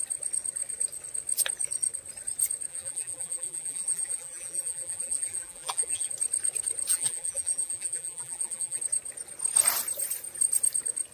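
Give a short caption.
Outdoor ambience: an insect trilling steadily in a high, finely pulsing tone, over a faint trickle of water, with a few scattered sharp clicks and knocks.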